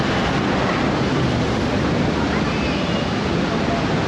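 Steady rushing city street ambience, an even wash of noise with no single event standing out.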